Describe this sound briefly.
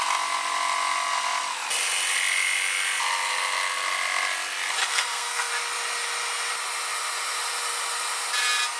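Electric jigsaw running and cutting a seat-belt hole through a package-tray board, the motor note shifting as the blade works through the cut.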